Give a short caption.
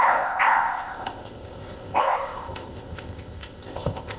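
Deer-hunting hound barking while running a deer.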